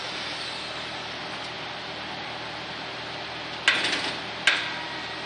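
Steady rushing of a large evaporative cooler fan. About four seconds in come two sharp metallic clanks with a short ring, under a second apart, then a lighter knock near the end: metal tools and parts of a tire changing machine at work on a motorcycle wheel.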